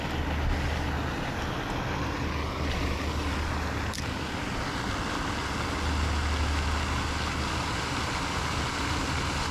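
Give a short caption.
Steady outdoor background noise, with low rumbles of wind on the microphone now and then and a few short knocks from handling the spinning rod and reel.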